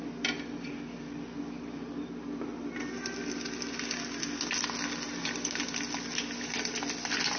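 Hot cooking oil in a pot, quiet at first apart from a low steady hum. About three seconds in, dried fish goes into the oil and it starts sizzling and crackling, busier and louder toward the end.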